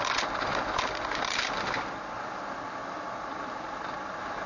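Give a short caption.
Steady running drone of a vehicle's engine and tyres heard from inside the cab while driving, broken by a few louder, irregular spells of noise.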